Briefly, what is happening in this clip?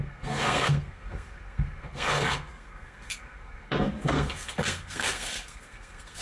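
A sealed cardboard trading-card box being handled and cut open with scissors: light knocks and clicks of the box and wrap.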